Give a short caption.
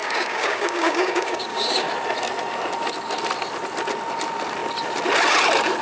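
Scale RC crawler driving over rough ground: its electric motor whining.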